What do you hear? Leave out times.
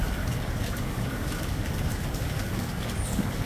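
Steady rain falling, with scattered individual drops ticking on nearby surfaces.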